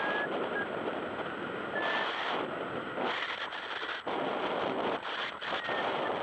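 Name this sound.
wind noise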